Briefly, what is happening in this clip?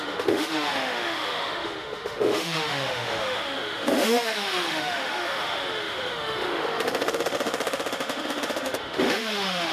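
Dirt bike engine revved over and over: each throttle blip jumps the pitch up.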